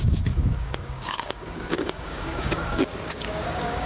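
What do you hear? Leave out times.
A puffy white kerupuk cracker being bitten and chewed close to the microphone.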